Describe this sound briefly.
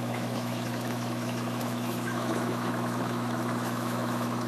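Aquarium water running and bubbling over a steady electrical hum, the circulation of an octopus's seawater tank.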